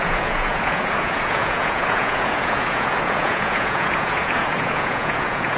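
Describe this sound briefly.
Concert audience applauding.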